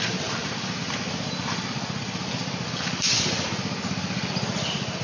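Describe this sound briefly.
Long-tailed macaque biting and chewing a hard green fruit.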